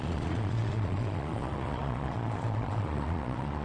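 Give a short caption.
A motor vehicle's engine running at a steady low pitch, over general street traffic noise.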